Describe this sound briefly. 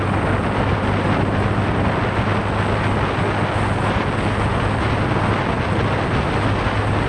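Wind rushing over the microphone of a motorcycle riding at highway speed, with a steady low engine hum underneath.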